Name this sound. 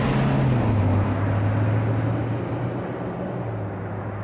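diesel engine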